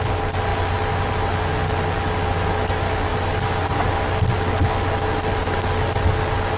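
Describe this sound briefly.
Scattered, irregular clicks of a computer mouse and keyboard while modelling in 3ds Max, over a steady background hum.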